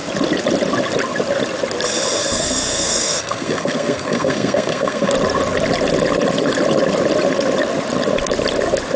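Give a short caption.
Scuba regulator breathing heard underwater through a camera housing.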